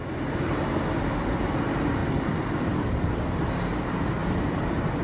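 A large hydraulic excavator's diesel engine running steadily as it works. The engine noise fades in at the start and then holds constant.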